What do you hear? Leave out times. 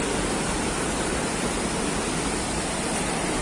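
Palovit waterfall, a high-flow 15 m waterfall, rushing steadily: an even, unbroken wash of falling water.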